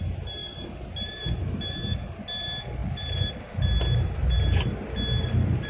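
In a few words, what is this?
reversing beeper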